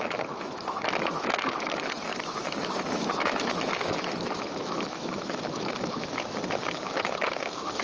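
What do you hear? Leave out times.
Bicycle riding fast over a dirt track strewn with dry leaves: a steady rush of tyre noise full of small crackles and rattles.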